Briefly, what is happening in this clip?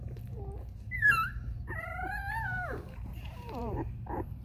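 Litter of two-week-old Vizsla puppies whimpering, squeaking and grunting.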